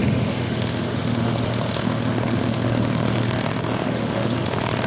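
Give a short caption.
P-51 Mustang's Merlin V-12 engine running steadily with the propeller turning, heard close up as a low drone.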